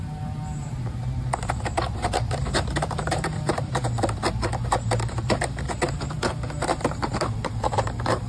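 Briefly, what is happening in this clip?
A cat working at a corrugated cardboard scratcher dusted with catnip.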